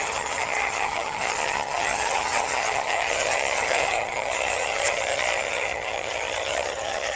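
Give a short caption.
Small-scale RC off-road truck's electric motor and gear train whirring steadily as it drives, with a gritty, ratchety gear noise.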